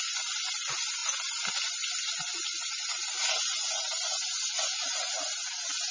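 Boiled onion paste sizzling in hot oil in a deep pot, a steady hiss as it is stirred with a wooden spatula.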